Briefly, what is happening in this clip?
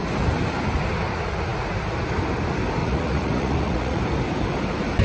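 Surf breaking on a sandy beach, a steady wash of waves, with wind buffeting the microphone in gusts. The background changes abruptly a few times as the shots cut.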